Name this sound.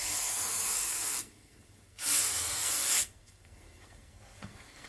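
aerosol spray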